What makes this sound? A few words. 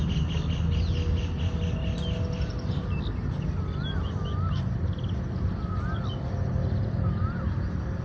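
vehicle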